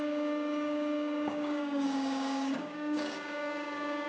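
Hydraulic press pump running with a loud, steady hum as the ram comes down on a pile of plastic airsoft BBs. A sharp crack comes about one and a half seconds in, and soon after the hum drops slightly in pitch for under a second as the press takes the load, then recovers.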